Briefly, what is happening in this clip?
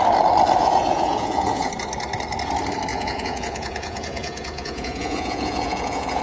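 Electric RC scale crawler truck's motor and gear drivetrain whining, the pitch rising and falling as the throttle is fed in and eased off while it crawls.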